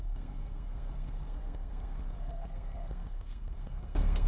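M1078 LMTV military truck's diesel engine running at low speed as the truck is driven slowly into position, a steady low rumble with a few light clicks. About four seconds in, a louder rushing noise rises over it.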